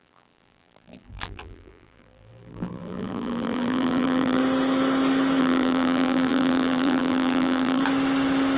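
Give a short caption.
A seven-bladed 12 V cooling fan is switched on after a couple of clicks.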